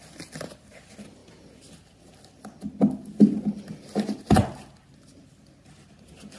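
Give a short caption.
Pliers gripping and prying carpet staples out of a wooden subfloor: sharp metal clicks and short scrapes, coming in two busy clusters with quieter stretches between.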